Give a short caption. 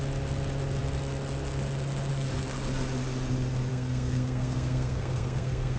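Toyota Celica All-Trac's turbocharged four-cylinder engine heard from inside the cabin, running at steady high revs on track.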